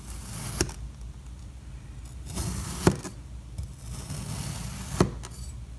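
A santoku knife slicing through a block of kinetic sand three times: each stroke is a grainy, crunchy hiss that ends in a sharp tap as the blade hits the plastic cutting board.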